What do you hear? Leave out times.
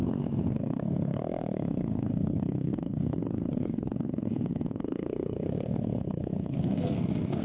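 Dirt bike engine running close to the microphone at low trail speed, its pitch rising and falling as the throttle opens and closes, with other trail bikes nearby. Short knocks and rattles from the bike working over rough ground.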